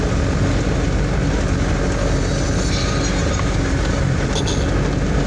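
Vehicle engine running with a steady, loud rumble and body rattle as it drives over a rough dirt track, heard from inside the cab.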